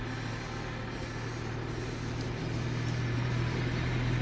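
A motor vehicle's engine running with a steady low hum of unchanging pitch over a steady hiss, growing slightly louder toward the end.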